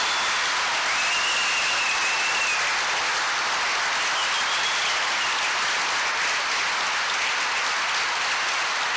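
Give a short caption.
Large audience in a hall applauding, a dense, steady clapping that holds at full strength throughout.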